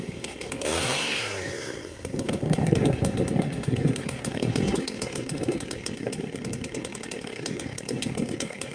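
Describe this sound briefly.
Husqvarna 272XP two-stroke chainsaw at full throttle ripping lengthwise along a log.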